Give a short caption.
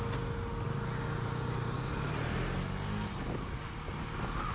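Motorcycle engine running under way, its note rising and falling as the throttle changes, with wind noise over the microphone.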